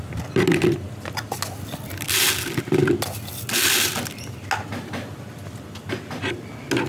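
Handfuls of dry grain poured into an empty plastic bucket, hissing and pattering onto the bottom in two short bursts. Scattered sharp clicks and knocks come between them.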